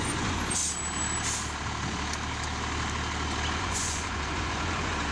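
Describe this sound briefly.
Fire engine's diesel engine running steadily as the truck pulls up close.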